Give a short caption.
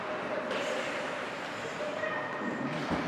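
Ice hockey play in an indoor rink: skates scraping the ice, with sharp clacks and thuds of sticks, puck and boards scattered throughout. Players' and onlookers' voices call out several times over it.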